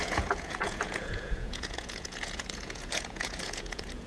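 Thin clear plastic bag crinkling in the hands, with sharper crackles in the first second or so, then lighter rustling.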